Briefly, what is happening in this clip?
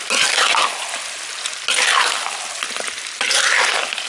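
Duck pieces sizzling in a steel wok.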